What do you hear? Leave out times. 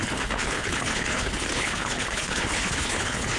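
Mountain bike riding fast down a wet, rocky trail: tyres crunching and splashing over loose stones and puddles, the bike rattling, in a steady rush of noise full of small clicks, with a sharper knock now and then.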